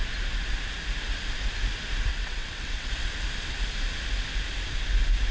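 Steady hiss of flowing river water, with a low rumble that rises and falls under it.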